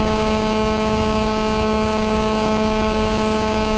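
Steady electrical hum from a microphone and sound system: a low tone with several fainter higher tones above it, unchanging in pitch and level.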